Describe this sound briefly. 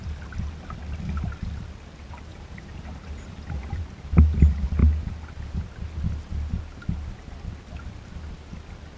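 Small waves slapping and lapping against the hull of a kayak sailing slowly in light wind.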